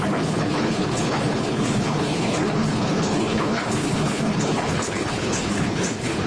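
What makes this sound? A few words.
factory machinery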